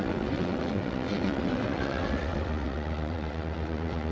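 GMU-15 diesel-electric locomotive running under way, heard from inside the cab: a steady low engine drone over wheel and rail noise, the low engine note growing stronger about two seconds in.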